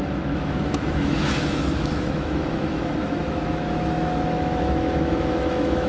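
Mazda MX-5 Miata's four-cylinder engine and road noise heard from inside the cabin, running steadily while driving, with a single click about a second in and a brief hiss just after.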